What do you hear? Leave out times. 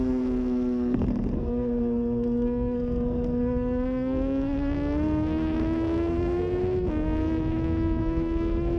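2006 Honda CBR1000RR's inline-four engine at speed, its note sinking slowly as the bike slows and climbing again under throttle.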